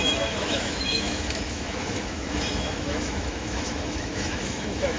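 Metro station platform sound: a steady low rumble from rail traffic, with people's voices mixed in.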